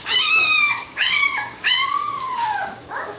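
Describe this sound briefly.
Nine-day-old Labrador retriever puppies crying and squealing.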